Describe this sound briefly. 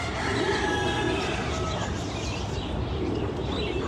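Barnyard fowl calling: scattered chirps and clucks.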